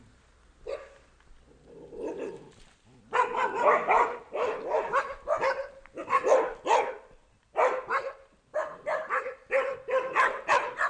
Nearby a historical mill a private garden with a dog run. The sound of four dogs welcoming a stranger until finally the owner calls them to be silent.
Enscherange, Rackesmillen, Hunde
Nahe einer historischen Mühle ein privater Garten mit frei laufenden Hunden. Das Geräusch von vier Hunden, die einen Fremden begrüßen, bis der Besitzer sie schließlich zur Ruhe ruft.
Enscherange, Rackes Millen, chiens
A proximité d’un moulin historique, un chien court dans un jardin privé. Le bruit de 4 chiens qui accueillent un étranger jusqu’à ce que leur propriétaire leur intime l’ordre de se taire.
Kiischpelt, Luxembourg, 13 September 2011